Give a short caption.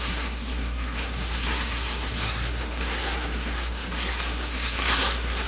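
Tissue paper crinkling and rustling as hands pull and fold it.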